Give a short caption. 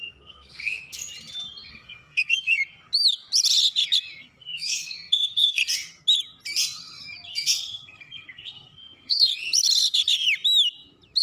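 Oriental magpie-robin singing loudly.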